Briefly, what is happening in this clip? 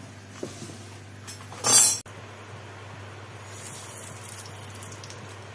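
Raw peanuts dropped by hand into a stainless steel pan.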